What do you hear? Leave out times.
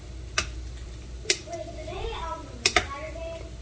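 Plastic rice paddle clicking against an enamel bowl as diced raw fish and chopped vegetables are tossed for ceviche.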